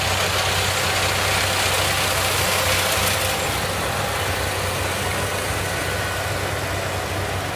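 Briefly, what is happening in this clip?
Kubota PRO588 combine harvester running steadily as it cuts rice, its engine hum growing louder as it approaches.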